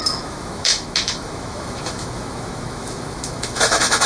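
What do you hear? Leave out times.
Hand work on a cane dart shaft at a workbench: several sharp clicks and taps from tools and materials being handled.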